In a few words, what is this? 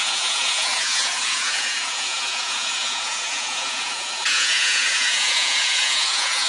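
gas torch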